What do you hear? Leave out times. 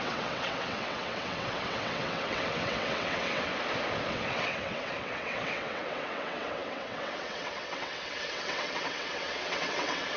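A long freight train of tank wagons hauled by an electric locomotive rolls steadily past, its wheels clattering over the rails.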